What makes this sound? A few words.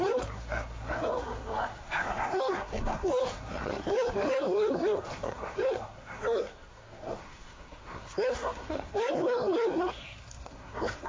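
dog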